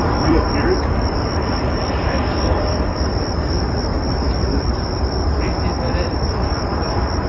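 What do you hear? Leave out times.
Crickets chirping in a steady, high-pitched pulsing trill over a low background rumble.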